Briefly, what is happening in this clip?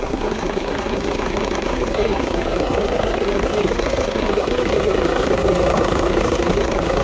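Skoda Superb TDI diesel engine idling steadily, heard from over the open engine bay.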